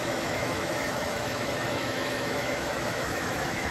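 Handheld hair dryer running steadily, blowing air through damp hair: an even rushing blow with a faint high whine in it.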